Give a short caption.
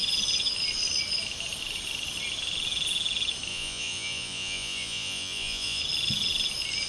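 Night insects chirping in several overlapping, evenly repeating rhythms.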